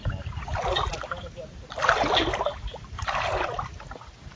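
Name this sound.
water splashing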